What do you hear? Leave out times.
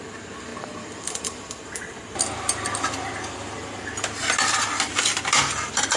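Flat metal spatula scraping and clinking against a stainless-steel bowl and its perforated plate as marinated whole fish are lifted.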